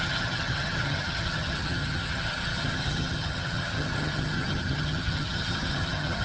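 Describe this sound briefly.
Steady rush of wind on the microphone and tyre noise from a road bicycle riding along a city street.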